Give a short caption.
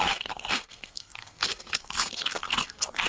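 Close-up ASMR eating sounds: continuous wet chewing and biting of raw salmon sashimi and sea grapes, a dense run of small clicks and crackles.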